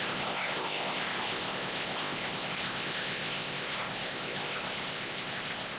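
Steady, faint hiss of water, like rain falling on a surface, with a low hum underneath; no splash of a dive entry stands out.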